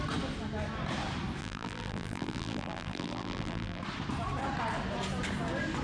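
Tennis balls being hit back and forth with rackets in a quick volley rally: a series of sharp pops, about one every three-quarters of a second, in a large indoor tennis hall.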